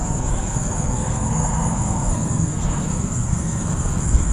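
Crickets chirring in a steady, high-pitched chorus, with a low rumble underneath.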